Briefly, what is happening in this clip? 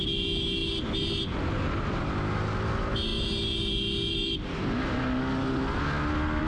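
Sport motorcycle engine running at city-traffic speed, its pitch rising and falling with the throttle.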